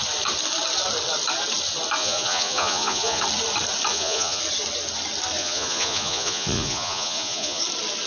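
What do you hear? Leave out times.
Sliced bitter melon and onion sizzling as they are stir-fried in a nonstick wok, with wooden chopsticks clicking against the pan now and then as they stir.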